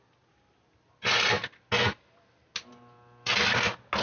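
Arc welding on a square-tube steel frame: short bursts of sizzling crackle as the arc is struck, three times, the last the longest and loudest, with a brief low hum just before it.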